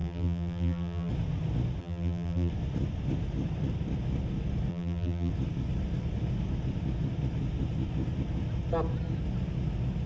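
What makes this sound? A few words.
tractor engine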